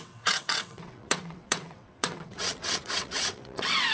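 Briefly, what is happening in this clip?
Cordless drill driving screws through metal bracing strap into a wooden frame: the motor whirs up in short runs that rise in pitch.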